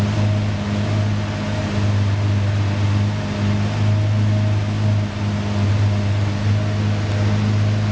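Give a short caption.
2004 Lamborghini Murciélago's 6.2-litre V12 idling steadily.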